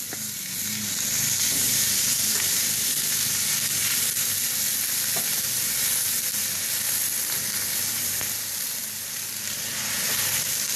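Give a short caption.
Two beef burger patties sizzling on a hot, thick steel griddle plate.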